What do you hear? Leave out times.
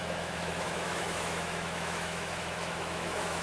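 A sailing yacht's inboard engine running at steady speed, a constant low hum heard inside the wheelhouse, under the rush of water and spray along the hull as the boat motors into the wind and swell.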